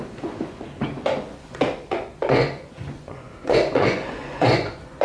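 Irregular light knocks and rustles of hands handling the candy floss maker's power cable and plug while it is being plugged in.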